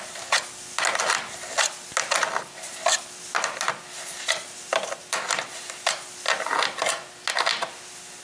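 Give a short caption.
Small metal hand tool clicking and clinking against the Honda GX31 carburetor's throttle-cable fitting as the cable is tightened down.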